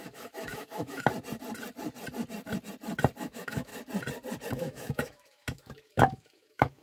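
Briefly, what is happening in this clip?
A hand pruning saw rasping back and forth through a log in quick, even strokes, with occasional sharp knocks of a machete chopping wood.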